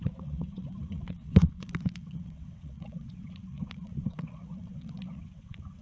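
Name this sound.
underwater ambience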